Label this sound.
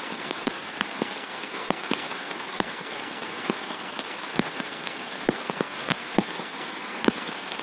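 audio crackle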